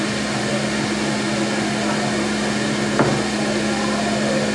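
Omega BMJ330 high-speed centrifugal juicer running at speed while juicing watermelon: a steady motor hum under a loud, even rushing noise, with a light click about three seconds in.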